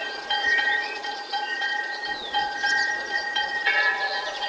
Stalos, Crete, soundscape with churchbells
Stalos, Greece, 8 May, ~10:00